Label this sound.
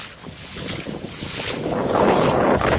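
surf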